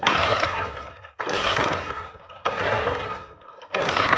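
Honda CD-70's single-cylinder engine being kicked over on the kick-starter to check for spark from a newly replaced CDI unit: four kicks about a second apart, each a second-long burst of mechanical clatter with a sharp start, and the engine does not fire.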